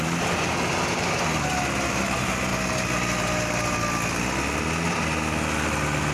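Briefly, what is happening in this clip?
Tractor diesel engines running and revving up and down several times, the work of pulling a fully loaded trolley stuck in soft field ground.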